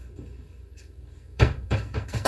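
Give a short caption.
Knocks and clatter of food-storage containers being fetched and handled.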